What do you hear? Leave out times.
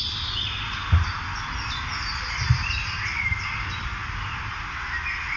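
Many small birds chirping and singing together.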